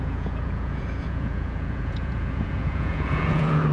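Road and engine noise inside a moving car's cabin: a steady low rumble, with an engine hum coming in and getting louder near the end.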